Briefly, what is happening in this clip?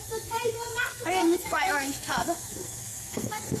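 Children's voices talking, mostly one girl speaking close to the microphone.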